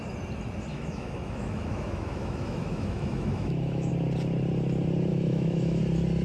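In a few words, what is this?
vehicle engine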